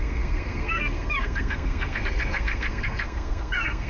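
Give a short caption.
Fieldfares calling: bursts of short, harsh chattering notes, some in quick runs, mixed with a few falling squeaky notes, over a low, steady background rumble.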